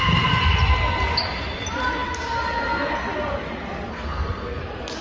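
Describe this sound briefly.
Indoor volleyball play on a hardwood court.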